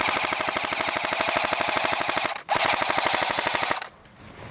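Airsoft rifle firing full-auto at close range, a rapid, even rattle of shots. One long burst of about two and a half seconds, a brief break, then a shorter burst that stops about four seconds in.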